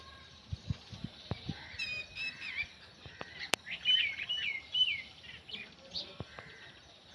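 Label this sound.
birds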